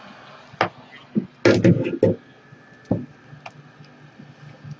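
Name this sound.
heat gun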